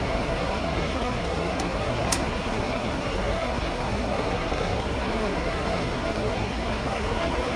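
Steady rushing flight-deck noise of a Boeing 787-9 in its climb just after flap retraction, with two faint clicks about two to two and a half seconds in.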